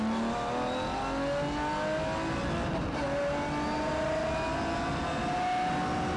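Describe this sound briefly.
BMW rally car's engine heard from inside the cockpit at full throttle, its pitch climbing in steps through several upshifts.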